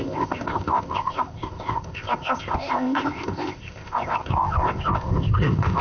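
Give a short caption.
A flock of chickens clucking, with short overlapping calls coming one after another.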